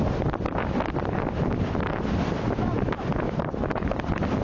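Strong wind buffeting the microphone: a loud, gusty rumble with irregular blasts throughout.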